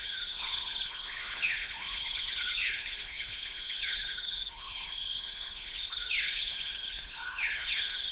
20181201 early morning
Early morning in summer. Forest birdsong, crickets and cicadas. South-eastern Queensland
bird, birds, birdsong, cicadas, field-recording, forest